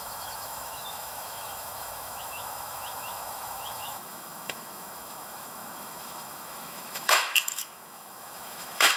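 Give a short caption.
Hatchet splitting firewood on a chopping block.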